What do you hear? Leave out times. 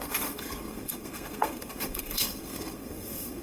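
A sardine tin being pulled open by its ring tab.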